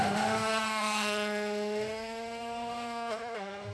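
Toyota GR Yaris WRC rally car's turbocharged four-cylinder engine held at high revs through a drift, with tyre squeal around a second in. A short crack comes a little past three seconds, and the engine note fades as the car pulls away.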